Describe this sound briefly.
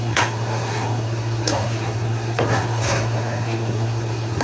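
Metal spoon stirring a thin ragi-flour and jaggery batter in a pan, scraping the pan in about seven short, irregular strokes over a steady low hum.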